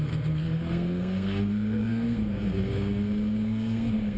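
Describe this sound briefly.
Ford RS200 Evo's turbocharged four-cylinder engine driven hard, heard from inside the cabin: the revs climb and drop again and again through quick gearshifts and lifts for corners. It is loud, over a steady rush of road noise.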